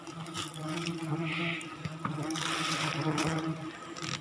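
A steady low hum throughout, with brief rustling about one and a half seconds in and again around three seconds in.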